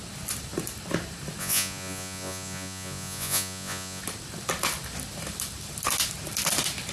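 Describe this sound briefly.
Italian greyhound chewing a dried pig ear.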